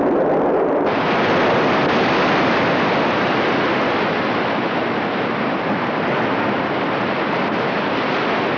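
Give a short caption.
Explosion of a missile striking its target, a long rumbling blast.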